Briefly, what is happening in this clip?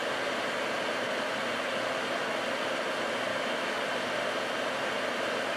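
Fume extractor's fan running steadily: an even rush of air with a faint hum.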